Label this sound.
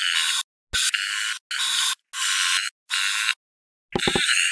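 marker pen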